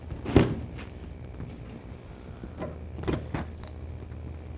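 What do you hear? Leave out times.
A thick clear vinyl sheet being handled against a bare car door: scattered short crackles and knocks as it is pulled off the double-sided tape and pressed back flat.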